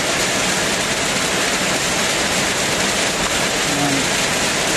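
Heavy rain falling: a steady, even downpour hiss with no letup.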